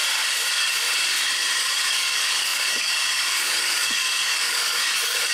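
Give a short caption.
Feather damascus steel blade being ground on a running belt grinder: a steady high-pitched hiss of the abrasive belt on steel.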